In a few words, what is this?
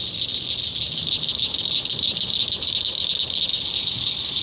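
insects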